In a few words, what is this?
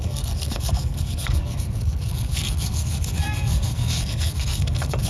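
brush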